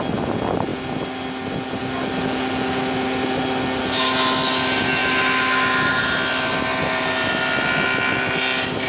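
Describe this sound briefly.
Combination jointer-thicknesser wood planer running with a steady hum. Several times the noise grows harsher and louder as a board is fed across the spinning cutter head.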